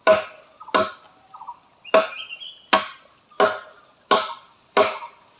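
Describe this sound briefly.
Steady rhythmic chopping.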